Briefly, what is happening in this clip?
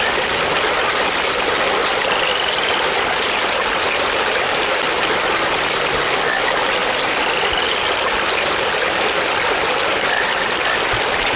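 Steady rush of flowing water, like a stream.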